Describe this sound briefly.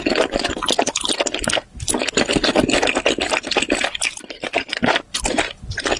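Close-miked mouth sounds of a person eating saucy noodles and squid from a spicy stew.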